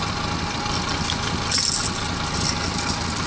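Boat motor idling steadily, with a single sharp knock about one and a half seconds in.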